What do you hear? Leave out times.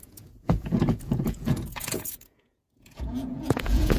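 Starter cranking the 1974 Chevy C30's engine after about five years of sitting, the engine trying to catch, with keys jangling.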